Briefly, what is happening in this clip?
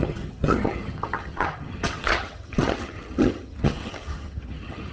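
Footsteps crunching and scuffing over debris on a littered floor, with irregular knocks and clatters.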